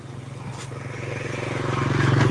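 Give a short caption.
A motor vehicle's engine passing close by.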